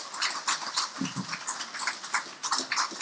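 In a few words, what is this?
applause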